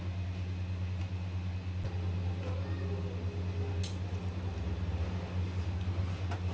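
Steady low mechanical hum, with a slotted spoon gently turning cooked rice in a metal pot and clicking lightly against it about three and a half seconds in and again near the end.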